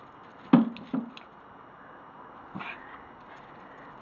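Two sharp knocks about 0.4 s apart, about a second in, then a softer knock near three seconds: the tethered ball of a garden swingball set being struck and knocking about on its plastic pole.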